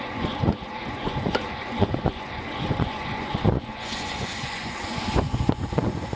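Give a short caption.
Wind rushing over an action camera's microphone on a road bike descending at about 30 mph, with tyre and road noise and frequent small knocks from bumps.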